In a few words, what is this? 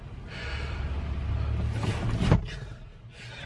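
man shouting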